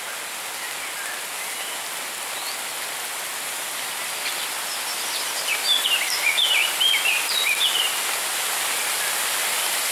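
Steady hiss of light rain outdoors, with a bird singing a quick run of short chirps about halfway through.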